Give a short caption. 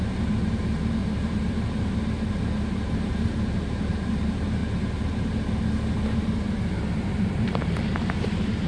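Automatic car wash running over a dually pickup, heard from inside the closed cab: a steady mechanical hum with a few constant tones and an even hiss of water spray.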